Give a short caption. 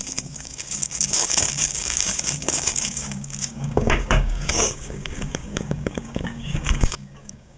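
Plastic wrapping being picked at, torn and crinkled off a small iPod Touch box, with sharp clicks and taps of fingers on the box now and then.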